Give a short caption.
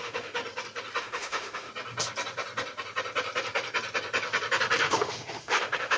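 Rottweiler panting rapidly and rhythmically, close up. A few sharp knocks break in along the way.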